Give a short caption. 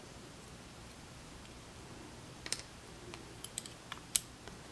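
Small metallic clicks and taps, scattered irregularly with gaps between, from steel tweezers working inside a brass lock cylinder while its pins are taken out.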